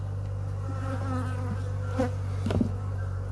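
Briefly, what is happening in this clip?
Honeybee colony humming steadily over an open hive.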